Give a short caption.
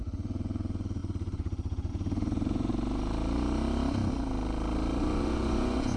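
Motorcycle engine running under way.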